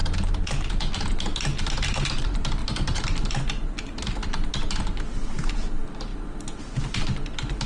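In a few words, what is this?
keyboard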